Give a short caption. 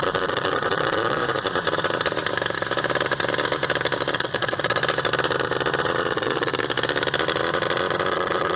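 45 hp two-stroke boat engine running hard under way, heard from on board, its revs rising and falling several times.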